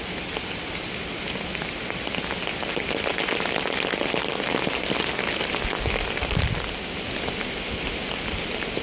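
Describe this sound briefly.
Steady rain falling, with many single drops tapping distinctly on a surface.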